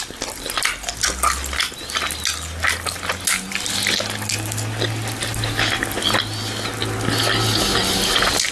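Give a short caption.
Close-miked biting and chewing of barbecue chicken drumstick meat, with many short sharp mouth clicks and smacks.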